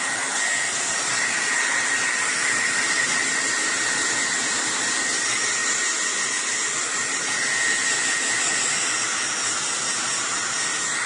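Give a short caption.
Hair dryer running steadily, a constant airy rush with a thin high whine.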